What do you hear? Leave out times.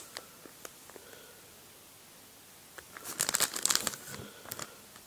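Clear plastic bag around a phone battery crinkling as it is handled, in two bouts of crackling.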